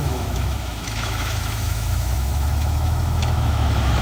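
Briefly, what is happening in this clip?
Heavy dump truck's diesel engine running as its hydraulic bed tips and a load of gravel slides out with a steady rushing hiss.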